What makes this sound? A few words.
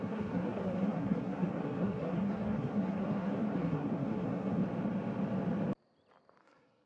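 excavator engine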